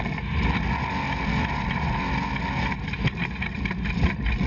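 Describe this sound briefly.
Desert race truck's engine running hard at speed over a dirt course, with road and wind noise as heard from a camera mounted on the truck.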